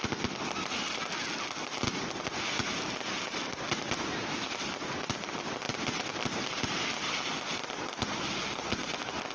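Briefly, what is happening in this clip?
Fireworks going off in a continuous, dense barrage of crackles and bangs.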